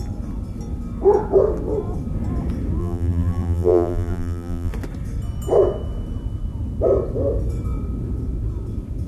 Istanbul ambience princes island
Record ambience at the mountain on Princess Island, Istanbul.
nature, field-recording, ambience, birds, istanbul